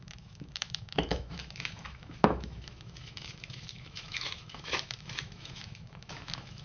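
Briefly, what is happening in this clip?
Kindling fire crackling and popping in an open woodstove, with crinkling, rustling handling of dry bark near the firebox.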